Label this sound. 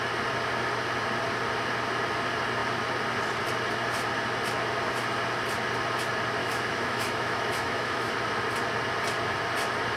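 microwave oven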